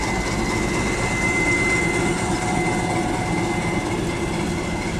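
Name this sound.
diesel locomotive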